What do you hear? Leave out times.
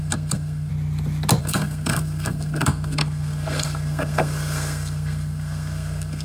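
Irregular metal clicks and clinks of a socket on an extension bar working an intake hose clamp, some in quick clusters of two or three, over a steady low hum.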